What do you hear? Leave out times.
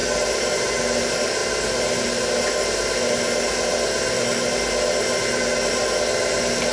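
KitchenAid stand mixer running steadily, its motor giving an even hum with a whine while the wire whisk beats sponge cake batter.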